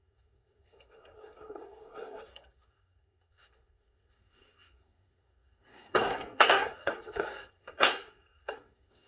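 Metal clanking and scraping as steel tubing is set into a chop saw's vise and the vise is adjusted. A short rasping scrape comes about a second in, then a run of loud, sharp clanks from about six seconds.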